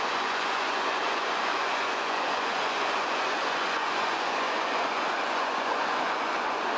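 Express passenger train hauled by a pair of BB 67400 diesel locomotives rolling past: a steady noise of the coaches running on the track.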